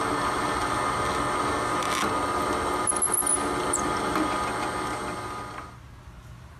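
Drill press motor running steadily as a twist bit drills through a thick clear acrylic sheet, with a few sharp clicks and crackles in the middle. The motor sound drops away about five and a half seconds in, leaving a faint hum.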